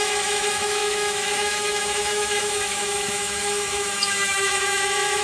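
Steady whine of a quadcopter camera drone's propellers while it hovers, several even pitches held with a slight waver.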